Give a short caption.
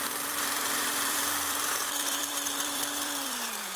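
Hand-held stick blender with a whisk attachment running steadily, whipping heavy cream in a glass measuring cup toward stiff peaks, with a churning hiss from the whisk in the cream.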